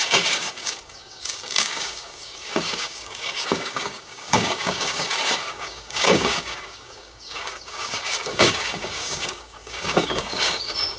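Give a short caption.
Poles of freshly cut green bamboo knocking and clattering against one another as they are gathered into a bundle, with rustling of leaves and stalks.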